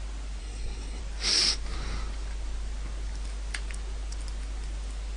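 A short breath close to the microphone about one and a half seconds in, then a few faint computer mouse clicks, over a low steady hum.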